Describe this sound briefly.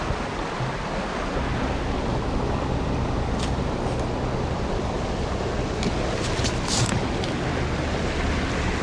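Steady rushing of a shallow creek flowing over stones, with scattered sharp snaps and cracks of small dead twigs being broken off for firewood.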